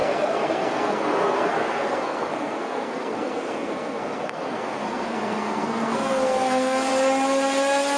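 Siemens Desiro Classic class 642 diesel multiple units moving through the station: a rushing rolling noise of a train on the rails, then about six seconds in a drone that slowly rises in pitch as one unit's drive winds up.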